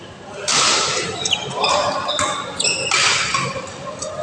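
A badminton rally: sharp racket hits on the shuttlecock that ring on in the large hall, the loudest about a second in and about three seconds in, with shoes squeaking on the court floor between them.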